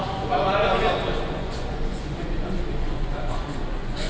三義天后宮, Miaoli County - In the temple
Community people are practicing traditional dragon dance, traffic sound, Binaural recordings, Sony PCM D100+ Soundman OKM II